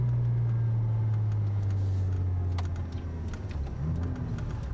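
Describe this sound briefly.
Porsche Cayman S flat-six through an AWE Tuning stainless catback exhaust, heard from inside the car under acceleration.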